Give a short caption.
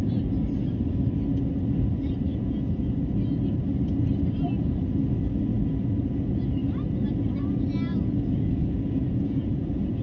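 Airbus A320-family airliner cabin noise during takeoff.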